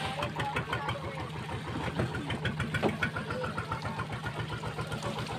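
Fishing boat's engine idling with a steady low throb, close by, while fish splash in the hauled net alongside.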